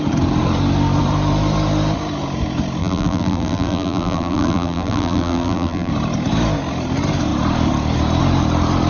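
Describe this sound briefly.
Yamaha RX100's two-stroke single-cylinder engine being ridden, its note rising and falling with the throttle and gears.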